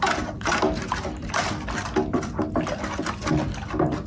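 Spatula stirring foamy liquid in a stainless steel bowl, scraping and sloshing against the metal in rough strokes about two a second, with short squeaks. The thickening powder just added makes the scrape gritty, like sand.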